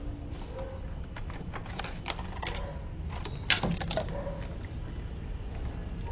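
Handling noise from a plastic sediment-filter housing being gripped and worked: several sharp knocks and clicks, the loudest about four seconds in, over a steady low rumble.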